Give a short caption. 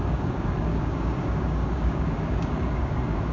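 Steady cabin noise inside a Boeing 777-300ER airliner in flight: a constant low rumble of airflow and its GE90-115B engines, with a faint high steady tone and a few faint ticks.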